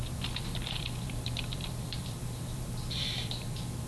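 Computer keyboard keys clicking in light, irregular taps, over a steady low hum, with a short hiss about two and a half seconds in.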